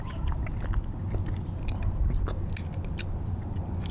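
Close-miked chewing and biting of a soft chicken taco, with wet mouth clicks and smacks scattered throughout and one sharper click a little before the three-second mark.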